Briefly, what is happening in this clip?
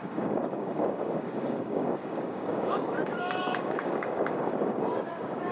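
Outdoor football-match ambience: indistinct voices of players calling across the pitch.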